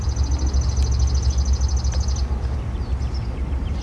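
A songbird's fast, even, high-pitched trill that stops about two seconds in, followed by a few faint high chips, over the steady low rumble of an approaching diesel freight train.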